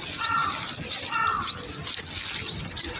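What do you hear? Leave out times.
Outdoor ambience with a steady high insect drone.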